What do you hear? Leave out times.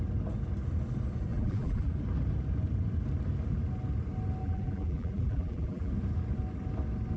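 Fukui Railway RETRAM low-floor tram heard from on board, running slowly with a low rumble that eases as it comes to a stop.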